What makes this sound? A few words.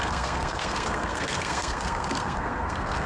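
water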